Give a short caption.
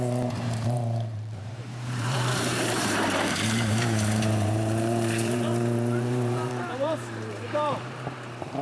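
Rally cars driven hard on a gravel special stage: engines held at high revs, the pitch falling and climbing again at several gear changes and lifts, with gravel noise from the tyres underneath.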